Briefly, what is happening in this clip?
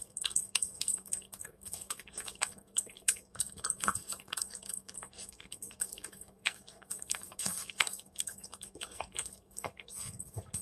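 Mastiff puppy eating dry kibble from a stainless steel bowl: irregular crunching and chewing with many sharp clicks.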